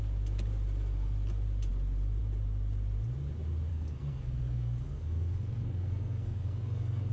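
The 6.4-litre HEMI V8 of a 2020 Dodge Challenger Scat Pack 1320 running shortly after a cold start, heard from inside the cabin. It holds a steady low note at first; about three seconds in, the pitch lifts and wavers as the car pulls away, then settles higher.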